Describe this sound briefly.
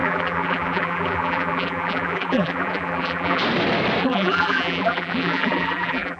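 Dense, loud rattling noise of an old open touring car driving fast, with a few short gliding tones over it.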